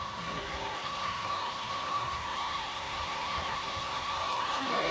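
Handheld hair dryer running steadily: a constant rush of air with a steady whine.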